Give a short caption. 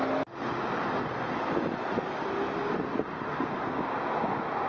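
Sports car engine pulling away, its note holding steady.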